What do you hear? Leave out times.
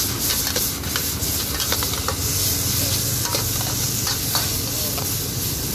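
Pad thai noodles and bean sprouts sizzling in a hot wok over a gas burner, with a metal spatula and ladle scraping and clinking against the pan as the noodles are tossed.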